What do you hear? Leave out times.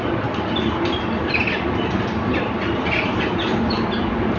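Several caged domestic canaries giving short, scattered chirps and calls.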